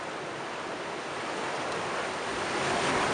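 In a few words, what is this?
ocean waves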